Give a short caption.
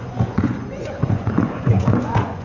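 A basketball being dribbled, bouncing off an asphalt court several times, while people talk over it.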